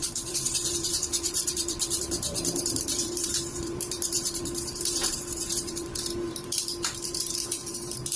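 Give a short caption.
Graphite pencil scratching across drawing paper in quick repeated hatching strokes.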